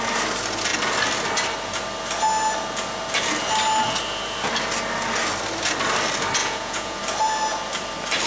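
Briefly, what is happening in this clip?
Automatic robotic book scanner at work, its arm lowering the scanning head onto the book and turning pages with suction and an air blower. Motor whirring and mechanical clicks.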